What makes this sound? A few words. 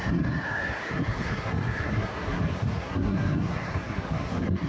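wind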